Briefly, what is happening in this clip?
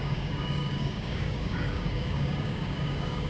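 A train standing at a station platform, its engine or traction equipment humming steadily with several faint, constant whining tones.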